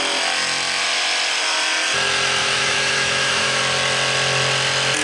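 Cordless jigsaw running steadily as it cuts along the edge of a thin tongue-and-groove pine board. It vibrates hard enough to shake the clamped setup around.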